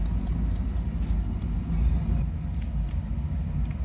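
Low, unsteady outdoor rumble with no distinct event.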